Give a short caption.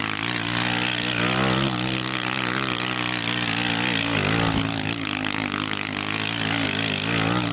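125cc go-kart engine revving up and down as the kart spins and drifts.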